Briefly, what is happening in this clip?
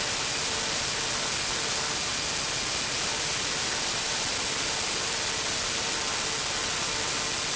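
Loud, unbroken hiss of static that never changes, its energy strongest in the high range, with a few faint steady tones under it: noise from a corrupted recording rather than any real sound.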